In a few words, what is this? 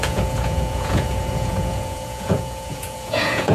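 kitchen clatter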